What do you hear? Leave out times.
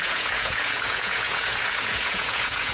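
Flour-and-sauce-coated chicken skewers shallow-frying in hot oil in a pan, a steady dense crackling sizzle, while they are turned over with tongs.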